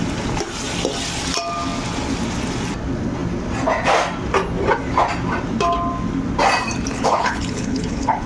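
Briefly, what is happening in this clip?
Spoon stirring meat and vegetable pieces in masala in a metal pot.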